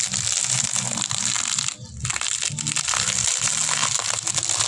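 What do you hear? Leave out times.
Plastic-wrapped homemade candies crackling and crunching as a motorcycle's front tyre rolls slowly over them. The wrappers crinkle and the candy is crushed almost continuously.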